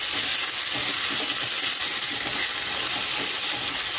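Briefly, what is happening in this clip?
Onion-and-spice masala sizzling in hot oil in a pan while a spatula stirs it, scraping and slapping through the mixture.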